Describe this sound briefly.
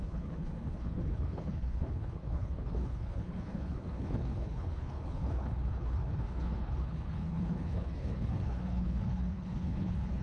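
Volkswagen Amarok pickup's engine running at low speed on an off-road course, a steady low rumble with a couple of short knocks from the vehicle.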